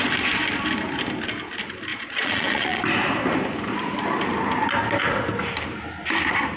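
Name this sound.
sewing machine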